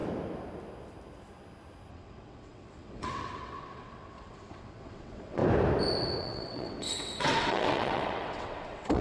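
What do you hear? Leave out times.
A real tennis rally: a hard cloth-covered ball struck by wooden rackets and rebounding off the court's walls, penthouse roof and floor, each knock echoing in the large hall. A few isolated knocks come first.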